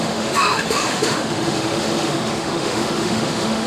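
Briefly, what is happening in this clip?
Heavy rain on a moving Honda car, a steady rushing hiss of rain and tyre noise heard from inside the cabin, over a low engine hum.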